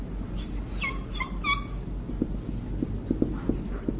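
Whiteboard marker squeaking on the board in a quick run of short, high, pitched squeaks about a second in, then faint light ticks of the marker as the writing goes on.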